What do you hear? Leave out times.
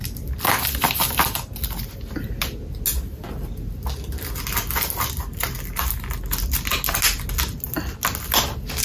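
Plastic shrink-wrap being torn and peeled off a Blu-ray case. Scattered clicks and crackles come first.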